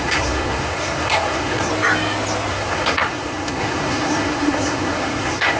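Serving spoon clinking against a ceramic plate and a pot while dishing up rice: a few light, separate taps roughly a second apart, with the sharpest clink near the end.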